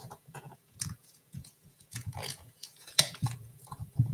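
A shipping package being picked and torn open with a Cricut craft tool: irregular scratching, crinkling and clicking of packaging, with a louder dull thump of the package being handled near the end.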